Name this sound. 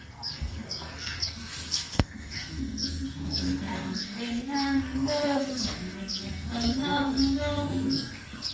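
bird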